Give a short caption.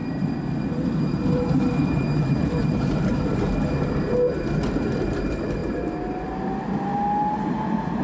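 Tatra tram running over street track as it pulls out and passes, a continuous rumble of wheels on rail.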